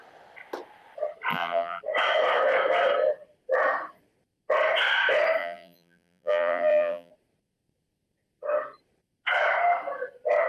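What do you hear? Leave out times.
A dog barking repeatedly in irregular bursts, heard over a video-call audio connection.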